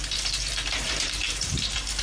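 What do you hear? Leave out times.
Sliced mushroom frying in hot olive oil in a pan, a steady crackling sizzle.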